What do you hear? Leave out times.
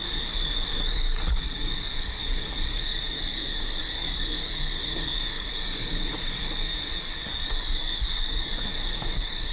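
Steady, high-pitched chorus of evening insects, one unbroken shrill drone.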